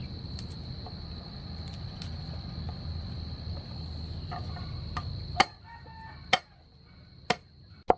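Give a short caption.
Cleaver mincing garlic on a wooden cutting board.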